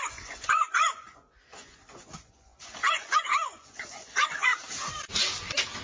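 A puppy yapping in short, high-pitched yips that come in small clusters with pauses between. Near the end the yapping gives way to a steady noisy hiss.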